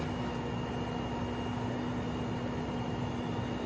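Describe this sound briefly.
Grapple truck's engine and hydraulic pump running steadily to work the knuckle-boom grapple crane, a constant hum with a steady high whine over it. A few sharp clunks as the grapple handles bulky furniture.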